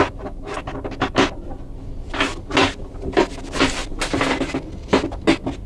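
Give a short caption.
Metal wire grille door being fitted into the lock holes of a plastic pet carrier: irregular clicks, taps and rattles of wire against plastic.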